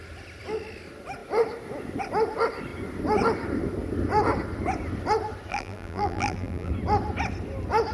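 A dog barking over and over, short barks two or three a second, starting about half a second in.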